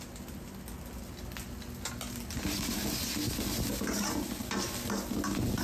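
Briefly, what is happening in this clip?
Stir-fried noodles with cabbage and onion sizzling in a wok while a metal ladle stirs and tosses them, clanking and scraping against the pan.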